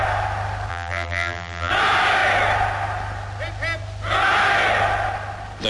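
A company of Grenadier Guardsmen giving three cheers for the Queen. The tail of one massed 'hurrah' is followed by two more rounds, each opened by two short 'hip, hip' calls and answered by a long shout from the ranks lasting about a second.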